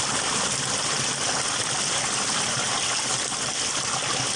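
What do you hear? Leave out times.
A small rocky stream pouring steadily through a narrow gap between boulders in a little cascade: an even splashing rush of water with no breaks.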